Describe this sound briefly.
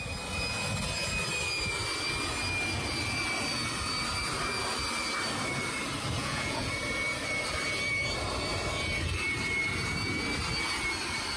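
Handheld electric air blower running with a steady high-pitched motor whine and rush of air as it blows out a car's interior.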